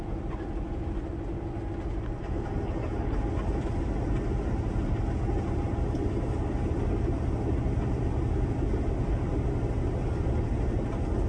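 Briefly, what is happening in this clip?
Steady rumble of a truck's engine and road noise heard inside the cab while driving.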